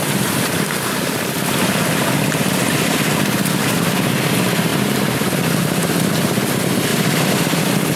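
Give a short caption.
Waves washing onto a sandy beach, with wind buffeting the microphone.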